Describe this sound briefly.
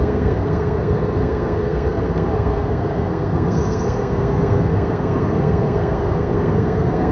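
A bus engine running with a heavy, low, steady drone.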